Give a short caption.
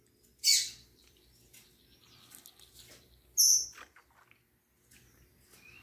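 Caged songbirds singing and calling.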